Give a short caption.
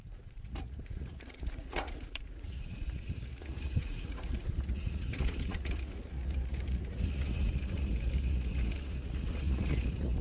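Mountain bike riding fast along a dirt singletrack.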